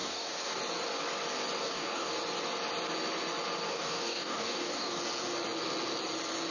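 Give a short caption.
Electric angle grinder fitted with a sanding disc, running steadily as it sands the wooden slats of a tabletop.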